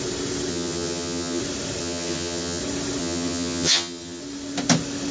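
A steady hiss of rushing air with a low hum under it. Just before four seconds in it cuts out after a click and comes back after a second click about a second later.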